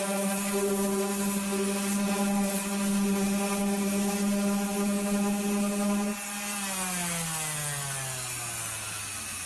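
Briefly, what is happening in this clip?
Random orbital sander running steadily on a fiberglass-and-epoxy wing patch, a constant motor hum under the hiss of the disc abrading the surface as the patch is sanded down to contour.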